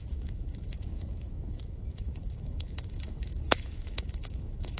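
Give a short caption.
Wood fire crackling in a fireplace: irregular sharp pops and snaps over a low, steady rumble of the flames.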